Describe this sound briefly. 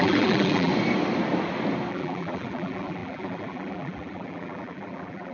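A DB Class 642 Desiro diesel multiple unit passing close by.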